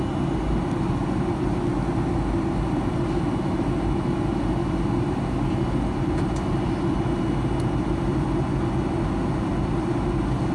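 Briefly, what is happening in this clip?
Airliner cabin noise in flight: a steady low rush of engines and airflow through the fuselage, with a faint steady high whine above it.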